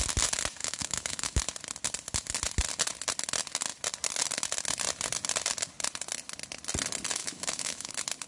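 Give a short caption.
Consumer firework fountains crackling, with dense rapid popping and hiss.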